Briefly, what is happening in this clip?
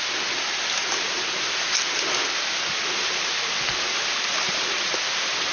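Waterfall rushing: a steady, even hiss of falling water that grows slightly louder, with a couple of faint sharp clicks.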